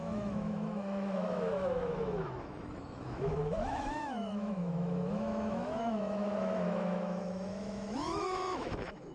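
FPV quadcopter's brushless motors whining, the pitch swinging up and down with the throttle. A sharp rise a little after eight seconds, then the motors drop off just before the end.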